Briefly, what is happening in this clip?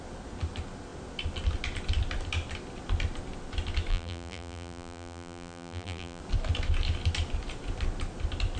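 Computer keyboard being typed on, keys clicking in quick bursts with a couple of short pauses.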